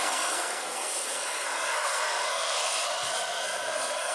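Turbine-powered 1/6-scale K-Max model helicopter in flight, its GP70 model gas turbine giving a steady high whine over the rush of its twin rotors. It is loudest near the start, then eases slightly.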